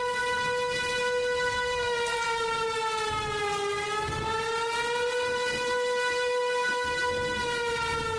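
Warning siren sounding one long, steady tone that sags slightly in pitch about four seconds in, over a low rumbling noise.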